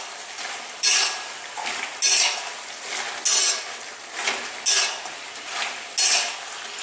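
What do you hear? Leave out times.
Metal spatula scraping and knocking against a metal kadai as chicken pieces are stir-fried with tomato, onion and fresh ginger and garlic paste.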